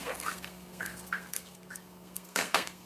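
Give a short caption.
Raw head of cabbage being sliced with a plastic lettuce knife.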